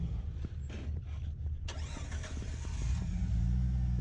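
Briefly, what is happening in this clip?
Jeep Wrangler TJ engine running at low revs as it crawls over boulders.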